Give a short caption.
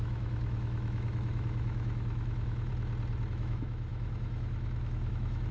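Cessna's piston engine and propeller idling, heard inside the cabin.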